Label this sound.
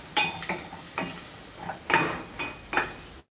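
stirring spoon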